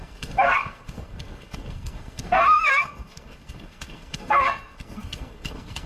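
A dog barking three times, the middle bark longer with a wavering pitch, over a steady patter of footsteps.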